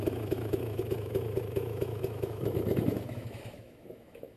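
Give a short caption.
Dirt bike engine idling close by with a rapid, even beat.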